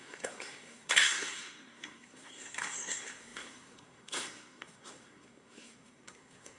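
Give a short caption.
Self-contained breathing apparatus being taken off: straps, buckles and the harness frame clink and rustle in short knocks.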